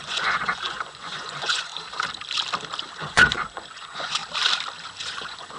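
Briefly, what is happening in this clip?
Choppy sea sloshing and slapping against a kayak's hull, with several sharp knocks now and then.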